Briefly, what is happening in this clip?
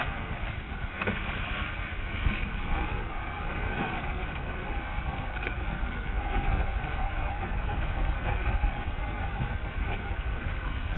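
Wind buffeting the microphone and water rushing past the hull of a small trimaran under way, a steady rumbling wash with a faint steady hum over it.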